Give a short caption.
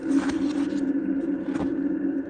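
Cardboard box and foam packing being handled as the box is opened.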